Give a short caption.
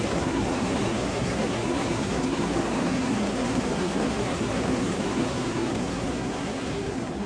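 Avro Lancaster's Rolls-Royce Merlin V12 piston engines running with propellers turning, a steady loud drone.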